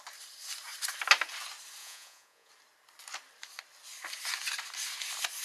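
Paper pages of a handmade junk journal rustling and being handled, with small ticks and taps; the sharpest tick comes about a second in.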